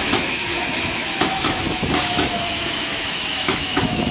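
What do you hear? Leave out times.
Meitetsu electric train pulling into the station: cars roll by with wheels clicking over the rail joints, and a faint motor whine falls slowly in pitch as the train slows.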